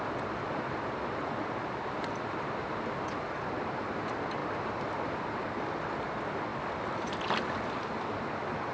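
Steady rushing outdoor noise by the water's edge, with one sharp knock about seven seconds in, the loudest moment.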